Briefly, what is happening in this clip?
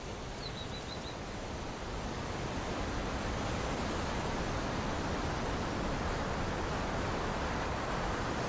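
Forest ambience.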